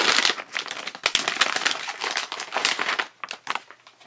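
Glossy plastic toy blind bag crinkling and crackling as it is handled and emptied. The dense crackling dies away just before the end.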